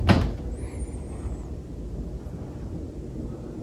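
Wooden kitchen cabinet door being handled: a single short knock about a quarter of a second in, then only faint room tone.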